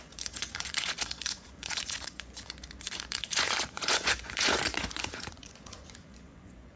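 Foil booster-pack wrapper of a Disney Lorcana trading card pack being torn open and crinkled, an irregular crackle that is loudest about four to five seconds in and then stops.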